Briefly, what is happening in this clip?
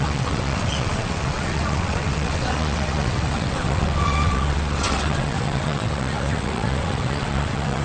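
City street ambience.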